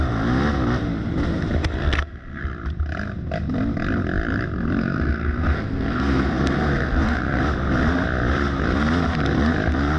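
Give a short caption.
Racing ATV engine under hard throttle, its pitch rising and falling as the rider works the throttle through the trail.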